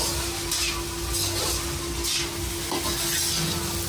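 Long slotted metal spatula scraping and tossing egg fried rice in a black kadai, in several strokes about a second apart, over a steady sizzle of the rice frying.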